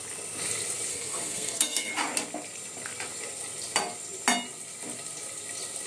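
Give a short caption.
Vegetables in a metal pan hissing steadily on the heat while a metal spatula stirs them.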